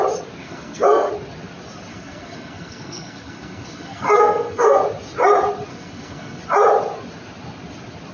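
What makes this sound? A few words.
dog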